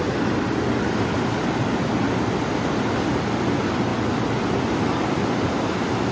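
Fast, muddy river rushing through rapids over rocks: a steady, loud rush of turbulent water.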